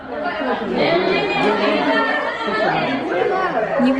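Chatter of many high-school girls' voices overlapping in a classroom.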